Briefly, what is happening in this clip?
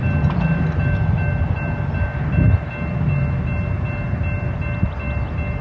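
Railroad crossing warning bell ringing over a low rumble.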